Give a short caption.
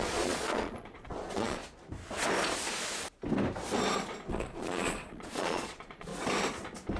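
Heavy cardboard boxes of screws being set down, stacked and slid on a wooden workbench. Repeated thuds and scraping of cardboard on wood.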